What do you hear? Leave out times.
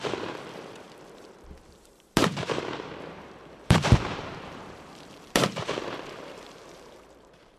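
Firecrackers going off one after another in water.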